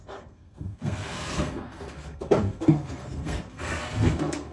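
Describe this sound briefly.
Rummaging through boxes and stored clutter: irregular rustling, scraping and knocking as things are shifted and pulled aside.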